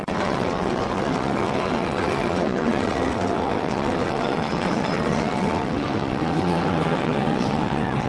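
Roller coaster train running along its track: a steady, loud rumble with faint voices mixed in.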